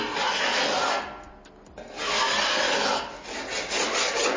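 Body file scraping across the steel of a freshly welded-in Holden Torana LJ lower quarter panel, file-finishing it: three long strokes, each a second or more, with short pauses between.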